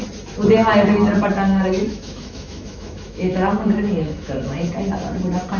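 Nail file rubbing on false fingernails in repeated strokes as they are shaped, with a woman's voice talking over it in two stretches.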